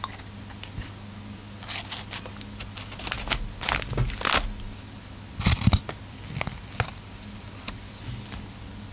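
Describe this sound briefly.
Close-up paper-crafting sounds: scattered paper rustles and sharp clicks.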